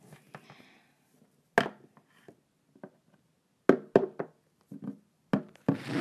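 Small plastic toy pony figures being handled and knocked down onto a hard tabletop: several sharp, separate clicks and knocks spread out, with a short rustling scrape near the end.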